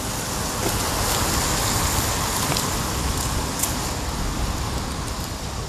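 Car tyres hissing on a wet road: a steady hiss that swells about half a second in and slowly fades as the car passes.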